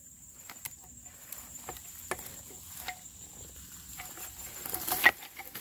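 Dry grass and twigs rustling and light scrapes and clicks as a gloved hand handles a rusty metal canister with a coil spring attached, with a louder metallic clank about five seconds in as it is moved.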